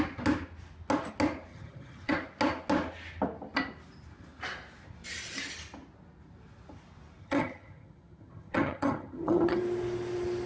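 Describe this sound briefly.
Mallet striking a chisel to chop into wood, in a string of sharp irregular knocks.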